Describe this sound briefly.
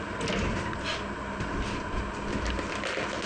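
Built-in oven door being opened: a series of clicks and knocks.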